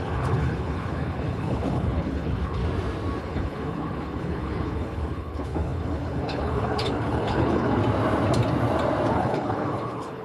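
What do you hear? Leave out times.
Interior running noise of the Kintetsu Aoniyoshi express train at speed: a steady rumble of wheels on rail with scattered clacks over rail joints.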